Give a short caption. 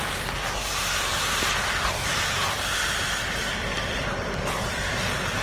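Chopped onions and spice powders frying in a large steel kadai, sizzling as a wooden spatula stirs them, over the steady rush of the cooking fire.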